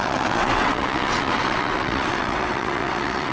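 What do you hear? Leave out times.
A car passing close by on the road.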